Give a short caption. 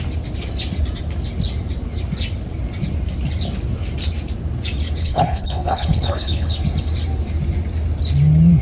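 Small birds chirping outdoors in short, scattered calls.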